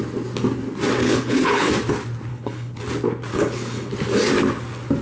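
Cardboard shipping box being opened by hand: the lid and flaps scrape and rub as they are pulled open, in irregular bursts, loudest about a second in and again near the end, with packing paper rustling.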